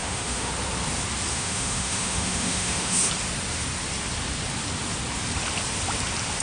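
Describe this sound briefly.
Steady wind rushing over the microphone, with scattered short knocks and a few splashes as a hooked carp thrashes at the surface.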